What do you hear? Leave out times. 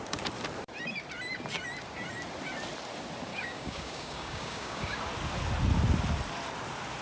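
Outdoor lakeshore ambience: wind gusts buffeting the microphone, a few goose-like honking bird calls, and light footsteps on boards.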